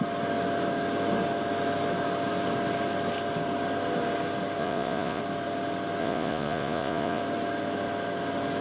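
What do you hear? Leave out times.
Vacuum motor running steadily with a constant whine, a bee vacuum sucking up honeybees during a colony removal; a few faint knocks.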